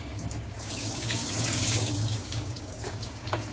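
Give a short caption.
Water poured from a plastic dipper splashing over a dog's coat and onto the floor.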